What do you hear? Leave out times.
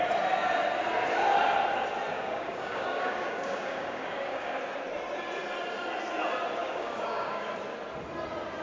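Indoor minifootball match sound: players' and spectators' voices echoing in the hall, with the ball being kicked and bouncing on artificial turf.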